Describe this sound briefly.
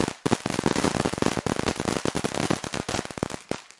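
Ground fountain firework spraying sparks with dense, rapid crackling.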